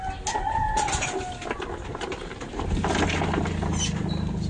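A rooster crows once at the start, one long wavering call. From about three seconds in, an engine runs steadily at a low pitch, with scattered knocks and clatter.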